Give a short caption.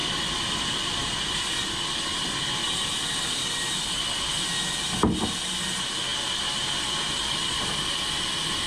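Large vertical band saw running steadily while timber is fed through it.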